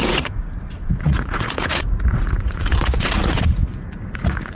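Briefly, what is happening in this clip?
Irregular footsteps, scuffs and knocks, most plausibly someone trying to mount and balance a heavy homemade unicycle with a knobby dirt-bike tyre, over a low rumble.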